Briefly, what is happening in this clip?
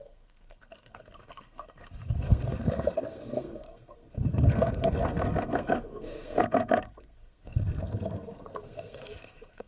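Scuba diver's regulator breathing heard underwater.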